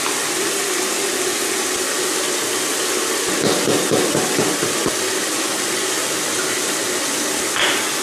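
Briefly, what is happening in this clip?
A few scattered soft knocks and rustles.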